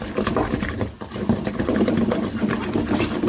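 Wooden spoon stirring and scraping thick peanut butter cookie dough in a ceramic mixing bowl: an irregular run of soft scrapes and knocks.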